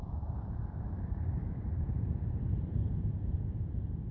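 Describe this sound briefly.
Dark horror background ambience.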